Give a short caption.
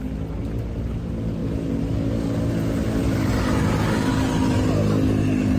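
A motor vehicle passing on the street.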